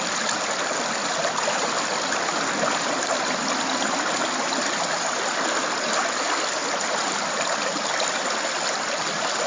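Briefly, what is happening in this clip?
Shallow, rocky river running steadily over a low riffle, an even rush of water.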